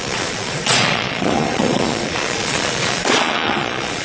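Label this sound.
softball glove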